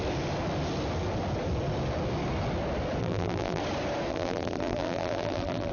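Vietnamese passenger train coaches rolling past close by: a loud, steady rush and rumble of wheels on the rails.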